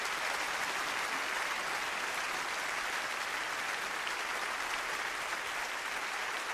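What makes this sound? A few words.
applause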